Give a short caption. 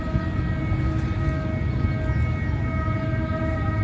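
Distant EMD GT-22CW diesel locomotive's horn held in one long steady chord of several notes, over a low rumble.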